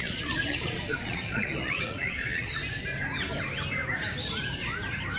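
Many caged white-rumped shamas singing at once: a dense, unbroken chorus of overlapping whistled notes, quick up-and-down phrases and fast rattling trills.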